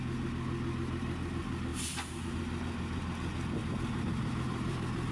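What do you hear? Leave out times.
ZiL-131 fire truck's engine running steadily at low revs as the truck moves slowly.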